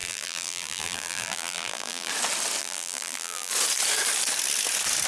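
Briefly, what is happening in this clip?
Mountain bikes passing close on a muddy trail strewn with dead leaves: tyres rolling over the leaves and mud make a steady rough hiss, with scattered sharp clicks.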